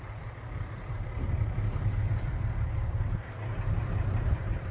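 A boat's engine running steadily under the deck, heard as a low rumble that grows a little louder about one and a half seconds in.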